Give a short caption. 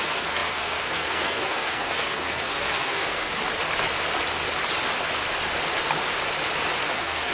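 Swatara Creek rapids: shallow creek water rushing steadily over the riffles.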